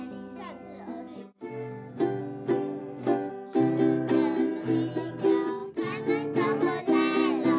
Coffee Maternal grandmother, Puli, Taiwan - Reunion
Family reunion，Playing guitar together。
Zoon H2n MX+XY (2015/9/27 010), CHEN, SHENG-WEN, 陳聖文
Nantou County, Taiwan, 27 September